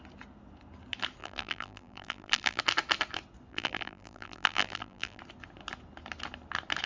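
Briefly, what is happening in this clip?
Foil sauce pouch crinkling and crackling as it is squeezed and worked by hand to empty its contents into the noodle bowl, in irregular clusters of sharp crackles.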